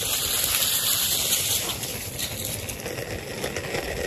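Skateboard wheels rolling over rough asphalt, a steady rolling noise.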